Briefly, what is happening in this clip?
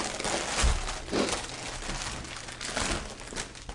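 Clear plastic packaging crinkling continuously as a large, heavy shrink-wrapped bundle of diamond painting drill bags is opened and handled.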